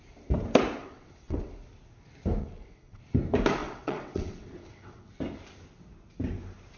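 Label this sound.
footsteps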